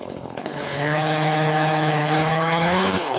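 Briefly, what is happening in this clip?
Chainsaw up in a tree, its engine revved in quick bursts.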